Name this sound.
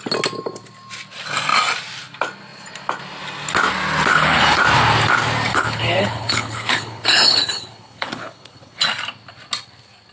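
impact wrench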